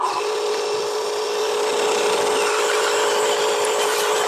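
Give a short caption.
Small electric motor whining in the tipper ram of a Huina RC dump truck as the raised bed is worked.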